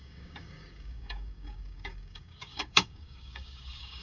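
Hermle mechanical regulator wall clock ticking, then a quicker run of clicks and one sharp, louder click about three seconds in while the minute hand is turned up to the hour.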